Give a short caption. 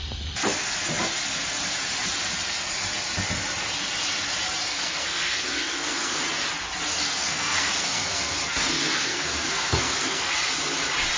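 Kitchen tap running in a steady hissing stream into a metal sink as green onions are rinsed under it.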